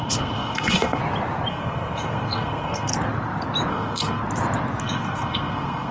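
Outdoor ambience: scattered short bird chirps over a steady background hiss, with a few sharp clicks about a second in.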